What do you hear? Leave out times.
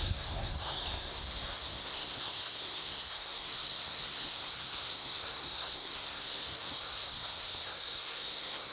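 Cicadas buzzing in a steady, high chorus from the summer forest.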